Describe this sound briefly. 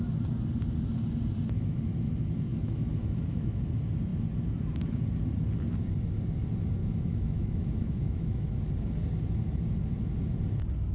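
Steady low drone of an airliner's engines heard inside the passenger cabin.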